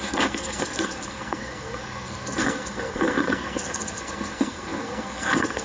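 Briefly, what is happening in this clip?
Little owl moving about inside a wooden nest box: irregular scratching, scuffing and knocking as its claws and body shift over the floor litter.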